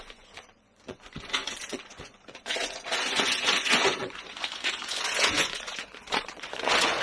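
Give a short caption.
Plastic crinkling and rustling as 5 kg plastic bags of boilies and an ice pack are pushed and packed down into an insulated cool bag. It comes in irregular bursts with a few sharper cracks.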